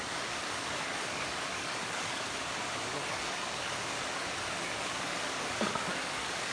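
Steady rush of a fast-flowing river, water tumbling over rocks in white water. A short, louder sound stands out near the end.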